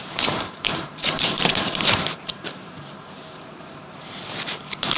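Trading cards handled on a cloth mat: faint taps and rustles. About five seconds in comes loud crinkling of a foil card pack wrapper.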